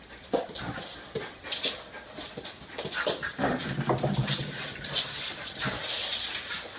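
Dog playing tug-of-war with a rope toy, making low growling and whining noises as it pulls. Its claws scrabble and click irregularly on a hardwood floor.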